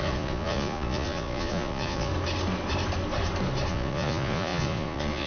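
Black tongs stirring and tossing spaghetti in tomato sauce in a non-stick frying pan: a run of quick scrapes and clicks against the pan, with the wet pasta and sauce squelching.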